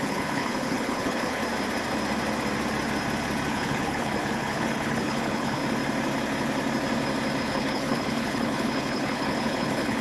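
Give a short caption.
Cummins X15 inline-six 15-litre diesel engine running steadily on a test stand, sounding healthy.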